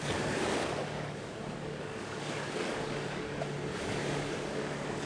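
Small waves washing on a sandy beach, with wind on the microphone. A faint steady hum from a passing motorboat's engine comes in for a few seconds in the middle.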